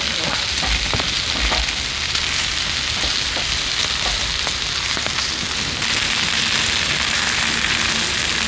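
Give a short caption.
Lamb chops sizzling on a hot iron griddle plate over a wood fire, a steady frying hiss with a few sharp clicks.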